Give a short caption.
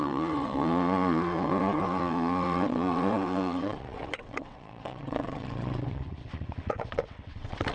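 Dirt bike engine, heard close up, cutting out for a moment.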